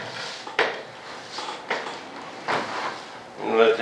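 Soft rustling and a few sharp clicks as a carbon-fibre layup is handled and lifted off its mold on a workbench. A man's voice starts near the end.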